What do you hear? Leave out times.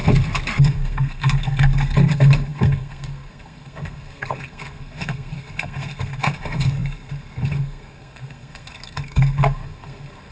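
Knocks, thuds and rattles in a small open fishing boat as snoek are handlined and worked over the side.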